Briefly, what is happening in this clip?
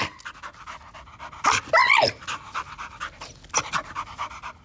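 Young American Pit Bull Terrier panting hard and steadily.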